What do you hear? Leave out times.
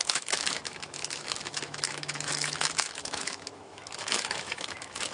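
Thin plastic potato bag crinkling and crackling as it is slit open with a knife and handled, in many small irregular crackles.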